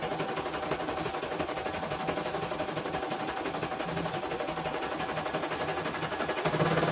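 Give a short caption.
CNY E900 computerised embroidery machine stitching a design.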